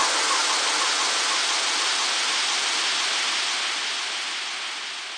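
A steady, even hiss of noise that fades out gradually toward the end.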